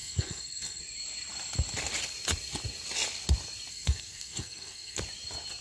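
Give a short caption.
Footsteps crunching and rustling through dry bamboo leaf litter.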